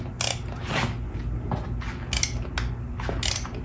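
Click-type torque wrench on an extension clicking as the front pump bolts of a Dodge 48RE transmission are torqued: a string of short, sharp metallic clicks at uneven spacing, some close together.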